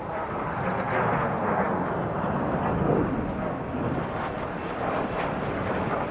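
JF-17 Thunder fighter's single RD-93 turbofan in flight: a continuous rough, rushing jet noise as the aircraft passes, swelling slightly around the middle.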